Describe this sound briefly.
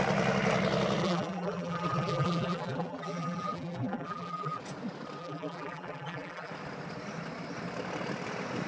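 Bulldozers' diesel engines working under load, pulling.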